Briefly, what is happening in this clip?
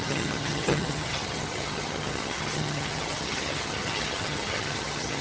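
Steady hiss of background noise.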